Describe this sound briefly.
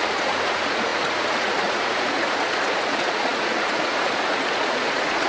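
Shallow forest stream running steadily over rocks and small rapids, with a few faint clicks scattered through it.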